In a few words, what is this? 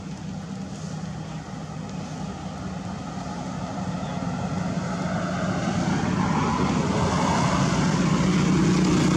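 engine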